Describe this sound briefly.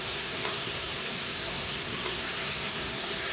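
Chopped meat and fat frying in a hot pan.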